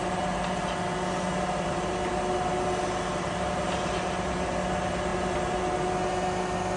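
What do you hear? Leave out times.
Jakobsen SJ24 surface grinder running with its motors humming steadily, the table on automatic feed in continuous mode with the cross feed at normal speed.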